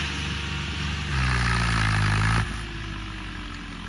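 Swaraj tractor's diesel engine running hard, revving up about a second in and dropping back sharply a little past halfway.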